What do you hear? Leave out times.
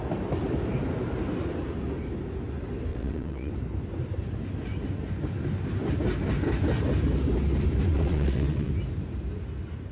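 Freight train tank cars and covered hoppers rolling past close by: a steady wheel-on-rail rumble with clickety-clack over the rail joints.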